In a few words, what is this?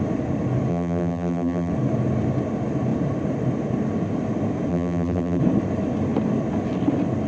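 truck engine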